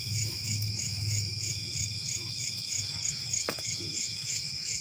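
Crickets and other night insects chirping steadily in several high-pitched layers, one of them pulsing about twice a second. A single sharp click about three and a half seconds in.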